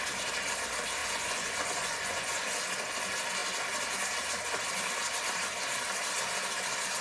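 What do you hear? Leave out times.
Chocolate liquid boiling around a red-hot metal ball sunk in a glass jar.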